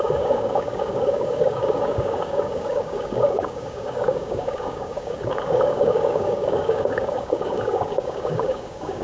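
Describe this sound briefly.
Muffled underwater noise picked up by a camera in a waterproof housing: a steady murky hum that swells and fades, with a few faint clicks and a thin high tone in the background.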